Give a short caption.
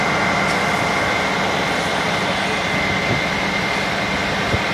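Fire engine's engine and water pump running steadily: a constant drone with a steady high whine over it.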